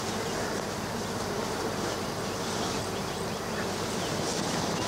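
Flying insects buzzing steadily in the open air, faint and continuous.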